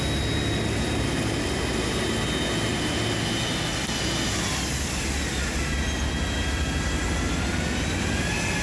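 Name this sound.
motor grader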